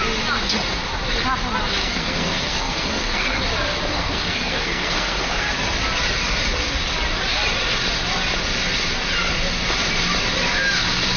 Walking through the old neighborhoods, Walking on the street, About to be completely demolished the old community, Binaural recordings, Zoom H6+ Soundman OKM II
Huangpu, Shanghai, China, 1 December, 12:41